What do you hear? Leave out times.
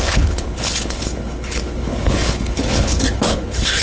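Dry, papery onion skin crackling and tearing as it is peeled by hand off a cut onion quarter, in small irregular crackles.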